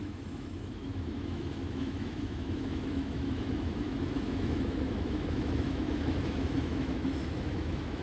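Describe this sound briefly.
Freight train of hopper wagons passing close by.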